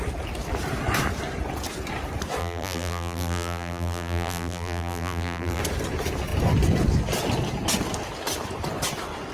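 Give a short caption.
Footsteps on stone paving, irregular clicks over a steady outdoor background noise.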